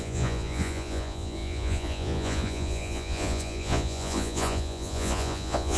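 Cattle grazing: quiet, irregular tearing and crunching of grass as they crop and chew, growing busier toward the end, over a steady high insect drone.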